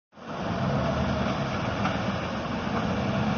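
Steady low rumble of idling vehicle engines.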